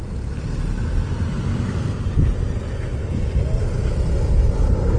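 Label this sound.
traffic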